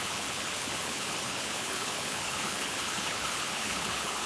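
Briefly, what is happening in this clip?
Mark VII Merchandiser in-bay automatic car wash spraying water onto a car: a steady, loud hiss of spray over the machine's low running hum.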